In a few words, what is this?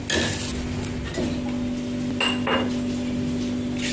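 pots and utensils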